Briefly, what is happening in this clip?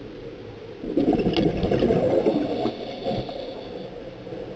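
A scuba diver breathing through a regulator underwater.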